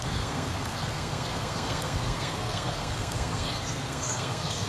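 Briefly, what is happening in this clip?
Small birds chirping and trilling over a steady low outdoor rumble.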